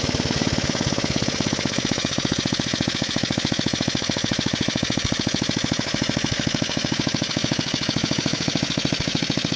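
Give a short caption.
Tecumseh HS40 4 hp single-cylinder engine on a snowblower running steadily.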